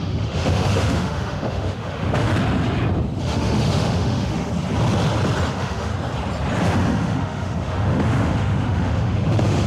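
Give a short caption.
Double-stack intermodal well cars rolling past at close range: a very loud, steady rumble of steel wheels on rail, with repeated clacks as wheel sets cross a rail joint.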